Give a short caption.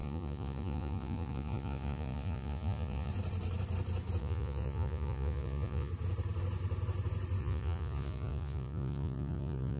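Turbocharged Camaro drag car's engine running loud, with a steady, pulsing idle.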